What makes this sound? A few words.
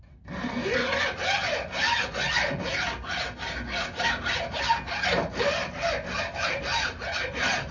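file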